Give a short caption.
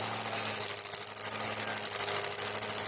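Supercharged small-block Chevy V8 in a Ranger pickup drag truck idling steadily.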